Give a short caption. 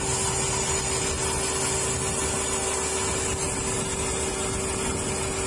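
Rice combine harvester running steadily, a loud, even engine sound with a constant whine over it.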